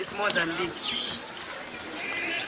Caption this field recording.
…we are on the grounds of Siachilaba Primary School in the Binga district of the Zambezi Valley… listening to a geography class under a tree…